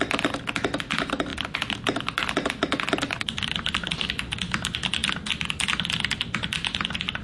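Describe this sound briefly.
Fast, continuous typing on custom-built mechanical keyboards, a dense clatter of keystrokes.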